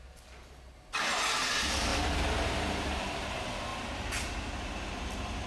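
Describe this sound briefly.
Pickup truck's 5.3-litre V8 starting.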